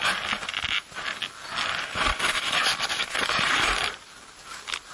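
Scraping and rustling close to the microphone with a few sharp knocks, the handling noise of a head-mounted camera as its wearer moves about. It dies down after about four seconds.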